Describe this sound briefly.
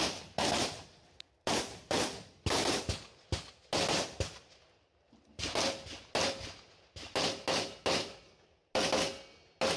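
AR-style semi-automatic carbine firing rapid shots, mostly in quick pairs and short strings, about two dozen in all, each with a short ringing echo.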